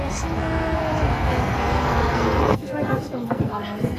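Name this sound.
woman's voice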